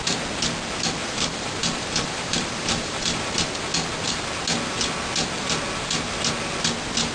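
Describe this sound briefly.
Meccano balance-wheel clock ticking steadily as its spring-loaded balance wheel swings and the escapement lets the clockwork-driven train advance.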